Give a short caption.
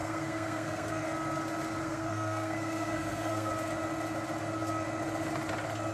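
Litter-Robot 3 automatic litter box's motor turning the globe in a self-cleaning cycle: a steady machine whine with a clear pitched hum.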